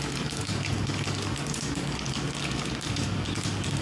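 Crinkling and crackling of a plastic seasoning sachet being squeezed and handled, as a scatter of small irregular ticks over a low steady hum.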